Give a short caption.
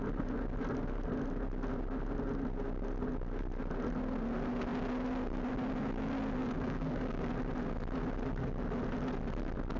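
ATV engine running as the quad rides along, its pitch rising and falling with the throttle.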